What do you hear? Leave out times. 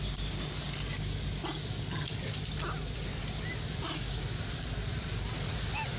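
Long-tailed macaques giving a few brief small calls, with scattered short clicks, over a steady low rumble.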